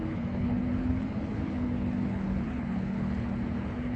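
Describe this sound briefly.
Steady low vehicle engine drone over road noise.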